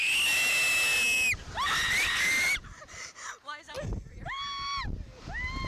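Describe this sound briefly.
Two young women screaming on a Slingshot reverse-bungee ride as it launches them.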